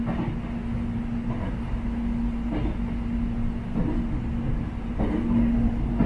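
Electric airport train running along the track: a steady rumble with a constant hum, and a wheel clack roughly once a second.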